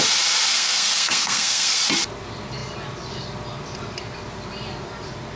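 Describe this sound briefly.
Chicken strips, onions and bell peppers sizzling in a stainless steel skillet, stirred with metal tongs that clack against the pan several times.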